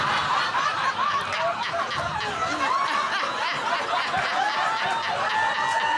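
Audience laughing, with scattered claps joining in from about a second in and a few whoops near the end.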